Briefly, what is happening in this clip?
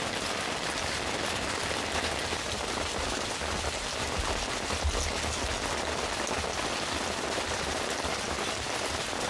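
Heavy rain falling steadily.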